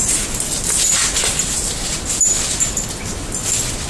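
Thin metal chains of a hanging flower pot clinking and jingling lightly as they are handled, in scattered small clicks and tinkles with one sharper clink about two and a half seconds in.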